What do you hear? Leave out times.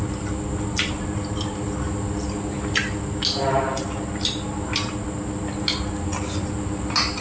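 Spoon and chopsticks clicking now and then against bowls and plates as a person eats, over a steady background hum.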